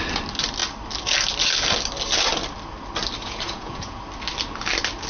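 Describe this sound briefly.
Trading card packs of Panini Mosaic Baseball being torn open and their wrappers crinkled as cards are handled: a string of faint rips, rustles and clicks.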